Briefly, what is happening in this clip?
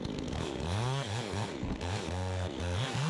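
Two-stroke chainsaw cutting through a tree trunk.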